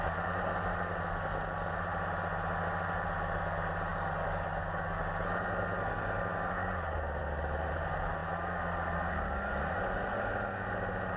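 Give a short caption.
Blade 350QX quadcopter's electric motors and propellers running, heard from the camera mounted on it, the hum wavering up and down in pitch as the motors keep adjusting their speed.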